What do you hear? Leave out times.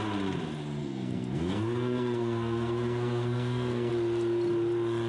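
Can-Am Maverick X3 Turbo side-by-side on snow tracks, its turbocharged three-cylinder engine revving up and down a few times.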